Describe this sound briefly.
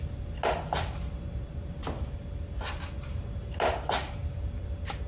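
A series of irregular sharp knocks and taps, some in pairs.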